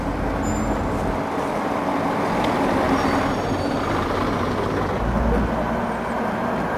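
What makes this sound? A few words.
bus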